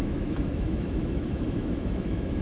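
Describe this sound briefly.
Airbus A321neo cabin noise on approach: a steady low rumble of airflow and the Pratt & Whitney geared turbofan engines, with faint steady whining tones over it, heard from inside the cabin.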